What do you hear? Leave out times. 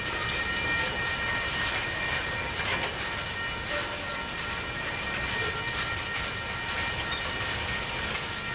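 Tank cars and a covered hopper of a freight train rolling past: a steady rumble of steel wheels on rail with repeated clicks over rail joints, and a steady high-pitched whine throughout.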